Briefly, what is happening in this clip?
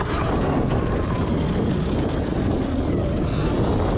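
Sur Ron X electric dirt bike under way.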